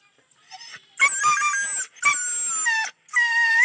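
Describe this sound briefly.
Injured street dog crying out in pain as its maggot-infested wound is treated.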